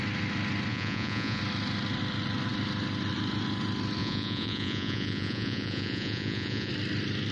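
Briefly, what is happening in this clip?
Petrol-engined inflator fans running steadily, blowing cold air into hot air balloon envelopes during cold inflation.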